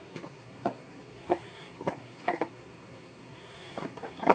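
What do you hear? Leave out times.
A husky gnawing at the tightly screwed-on cap of a plastic soda bottle, trying to twist it off. Its teeth make irregular clicks, crackles and scrapes on the plastic, over a faint steady hum.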